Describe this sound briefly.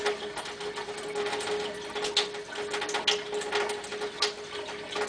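A dry cloth towel rubbed briskly over oily hands, a dense, irregular scratchy rustle, over a steady hum.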